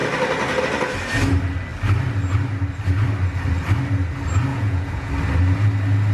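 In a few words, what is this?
car engine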